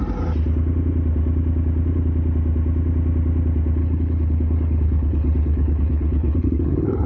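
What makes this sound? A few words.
motorcycle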